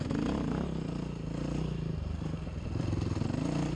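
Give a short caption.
Enduro motorcycle engine running hard on a dirt and rocky climb, its pitch rising and falling with the throttle, with clatter from the bike over rough ground.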